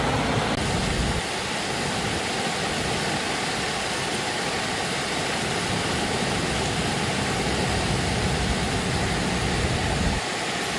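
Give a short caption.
Water rushing steadily over a small rock waterfall on a river.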